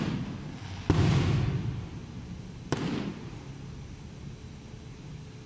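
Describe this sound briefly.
Aerial firework shells bursting in the sky.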